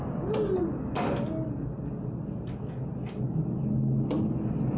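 Small plastic toy pieces knocking and clattering in a plastic compartment tray on a wooden table: a handful of sharp clicks, the loudest about a second in.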